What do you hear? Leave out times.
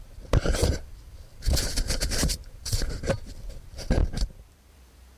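Irregular knocks, scrapes and rustles close to the microphone.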